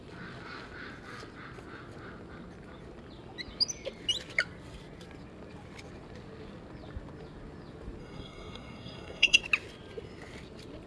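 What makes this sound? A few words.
animal call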